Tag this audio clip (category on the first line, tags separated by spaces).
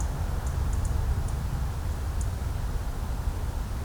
Soundscapes > Nature
meadow field-recording raspberry-pi phenological-recording alice-holt-forest natural-soundscape soundscape nature